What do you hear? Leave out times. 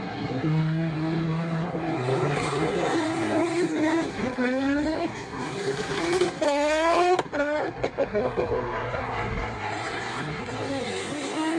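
Mazda 20B triple-rotor engines revving hard, the pitch rising and falling again and again as the cars are held at high revs, with tyre squeal from spinning rear tyres.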